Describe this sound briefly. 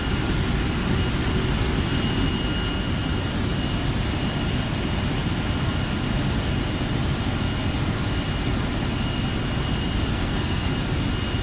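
Steady loud machinery noise of a running water-bottling line with its bottle conveyors, with a faint steady high whine held throughout.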